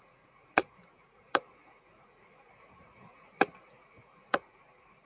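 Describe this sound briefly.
Five sharp, irregularly spaced clicks of a computer mouse button, over a faint steady hiss.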